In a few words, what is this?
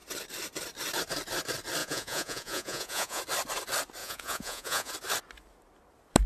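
saw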